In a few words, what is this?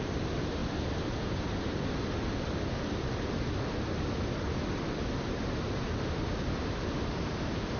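waterfall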